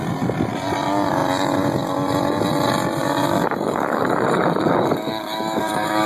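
DL50 50cc single-cylinder two-stroke gas engine of a radio-controlled Yak 54 droning at a steady pitch as the plane flies overhead. Wind buffets the microphone for about a second and a half near the middle, briefly covering the engine.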